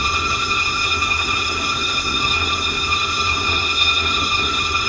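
Daewoo DMV-500 vertical machining center's 10,000 RPM spindle running steadily at 5,000 RPM, half its top speed: a steady high whine made of several tones over a low hum.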